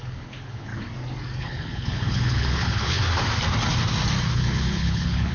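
A motorcycle tricycle drives past on a wet street. Its engine hum and the hiss of its tyres on the wet road grow louder, are loudest about three and a half seconds in, then fade.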